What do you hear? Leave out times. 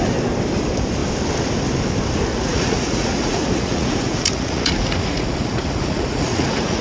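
Ocean surf washing and breaking over the jetty rocks below, a steady rushing noise mixed with wind buffeting the microphone.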